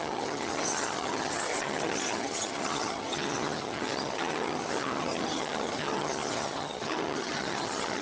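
Several radio-controlled 1/10 short course trucks racing on the track: a steady mechanical whirr of motors and tyres, broken by frequent sharp knocks and clatter.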